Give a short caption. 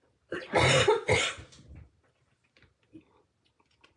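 A woman coughing.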